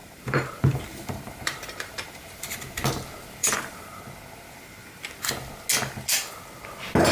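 Scattered sharp clicks and knocks of hard plastic as an airsoft electric pistol's grip and frame are handled and pulled apart, parts clattering on a plastic work mat; the loudest knock comes near the end.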